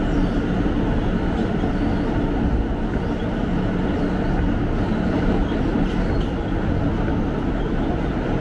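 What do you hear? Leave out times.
Inside an R160 subway car running between stations.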